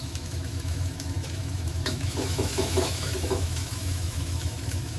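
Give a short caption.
Chili bean paste seasoning sizzling in hot oil in a wok over the steady rush of a gas wok burner, with a metal wok spatula scraping and clinking against the pan.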